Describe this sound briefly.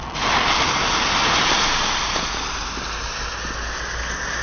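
Two ground fountains (Sky Robot) hissing steadily as they spray gold sparks.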